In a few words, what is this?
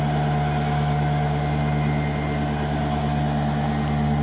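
boat motor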